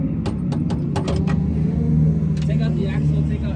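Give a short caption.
A car engine running steadily.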